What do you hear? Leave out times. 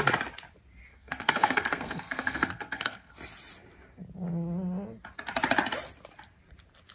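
Pekingese dog breathing noisily in short bursts of rapid, rattling breaths, the snuffling of a flat-faced dog.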